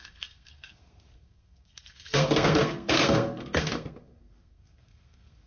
Sound effects > Objects / House appliances
ice cubes in metal sink
The sound of a handful of ice cubes being dropped into a metal sink in various ways
cube, sink, ice, metal